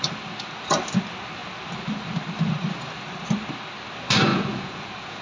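A long-shafted screwdriver tightening the screw on a motor controller's battery-negative terminal: light clicks of the tool on the screw and terminal, with a louder knock about four seconds in.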